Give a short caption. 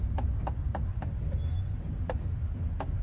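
A cleaver chopping roast meat on a chopping block.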